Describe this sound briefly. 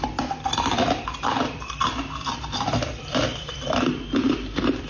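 Ice cubes being bitten and crunched in the mouth, close to the microphone.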